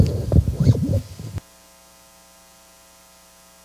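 Handling noise from a handheld microphone: low bumps and rubbing for about a second and a half, loudest at the very start. The sound then cuts off abruptly to dead silence.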